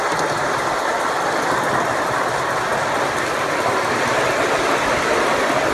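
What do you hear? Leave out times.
Ride-on miniature railway train running steadily along its track: an even noise of the train and its wheels on the rails.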